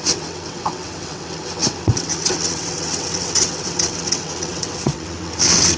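Wooden spatula scraping and tapping against a nonstick frying pan as toasts are slid out, with scattered light knocks, a sharper knock about two seconds in and a short scrape near the end as a toast is set down on a plate. A steady low hum runs underneath.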